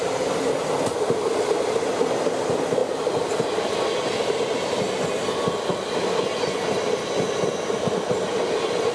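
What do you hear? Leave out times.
NS ICM 'Koploper' electric intercity train passing along the platform: a steady rumble of wheels on the rails with a faint clatter.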